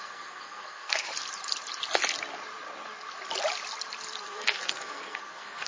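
Oars of a small inflatable boat dipping and pulling through the river, faint splashes and drips in strokes about every two seconds.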